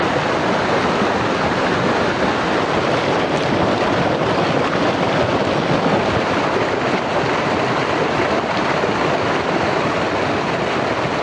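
Small waterfall of silty water pouring down sandstone and splashing below: a steady rushing and splashing.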